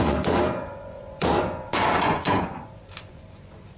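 A hammer striking a pricking iron to punch stitch holes through leather for a scabbard: about six sharp blows in two quick sets of three, each with a brief metallic ring.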